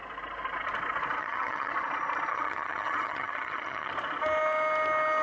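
O gauge model Class 33 diesel locomotive with DCC sound passing close by, its diesel engine sound and wheel running noise growing louder. Near the end it gives a single steady horn blast of about a second, which cuts off sharply.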